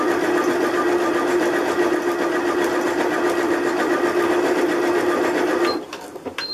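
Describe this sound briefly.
Janome electric sewing machine stitching steadily at raised speed.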